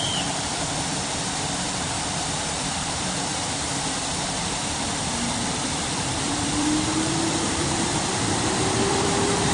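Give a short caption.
EP09 electric locomotive pulling away with its train.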